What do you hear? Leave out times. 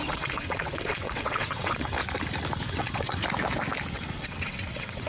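Chickens clucking and a rooster crowing in short calls.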